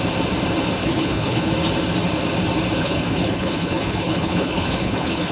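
Steady low mechanical hum of kitchen room tone, with a few faint ticks.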